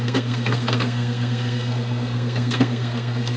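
Small scattered clicks and rustles of stiff insulated electrical wires being twisted together by hand into a splice, over a steady low hum.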